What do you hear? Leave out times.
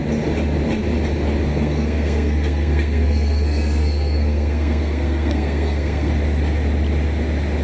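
Patalkot Express LHB coaches rolling out of the station and away down the line.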